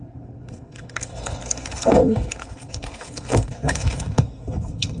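Plastic pocket pages of a ring binder crinkling and rustling as they are turned, with several sharper snaps; the loudest comes about one and a half seconds in.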